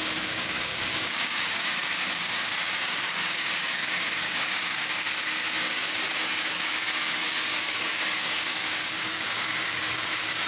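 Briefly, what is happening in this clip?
Sawmill band saw and log carriage running, a steady hiss of the blade cutting through a log over a continuous machine hum. The sound shifts abruptly in level and tone a few times.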